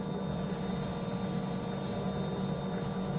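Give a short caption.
Steady low background hum with a faint hiss, and a few faint, brief ticks over it.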